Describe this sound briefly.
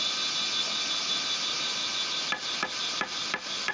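Hammer striking a chisel to cut holes in a green bamboo tube.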